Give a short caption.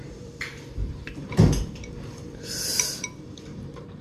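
Close-miked eating of seafood-boil crab: irregular sharp clicks, lip smacks and sucking as meat is pulled from the shell and chewed.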